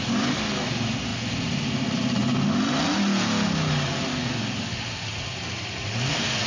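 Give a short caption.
Ford Falcon's V8 engine being revved in blips. Its pitch rises and falls several times.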